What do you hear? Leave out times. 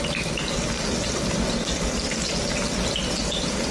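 Sliced onions sizzling and crackling in hot oil in an aluminium pot.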